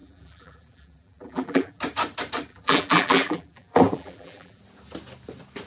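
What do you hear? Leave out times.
Cordless impact driver whirring briefly as it drives a screw, ending in sharp clicks.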